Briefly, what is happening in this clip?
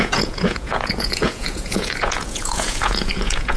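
A mouthful of chocolate layer cake being chewed close to the microphone, a rapid, irregular run of wet clicks and crunches.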